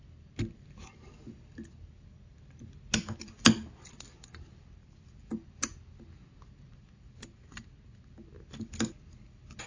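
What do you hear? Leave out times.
Irregular small clicks and taps of hand tools against a snowmobile engine piston as a wrist-pin circlip is worked into its groove.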